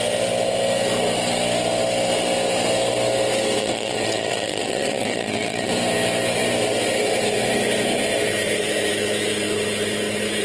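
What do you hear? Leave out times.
Gas-powered backpack leaf blowers running steadily at high throttle, a loud engine drone with the rush of blown air.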